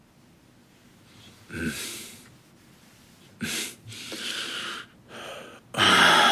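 A man's heavy breaths: a few sighing in- and out-breaths after a quiet start, the loudest near the end.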